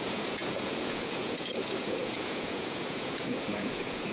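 Metal sockets clicking and clinking on a socket rail as they are handled, a few scattered clicks with a quick cluster about a third of the way in and more near the end.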